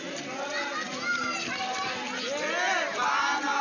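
A crowd of many people's voices talking and calling out over one another at once.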